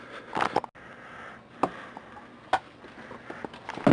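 Wooden cane striking, several sharp knocks spaced roughly a second apart.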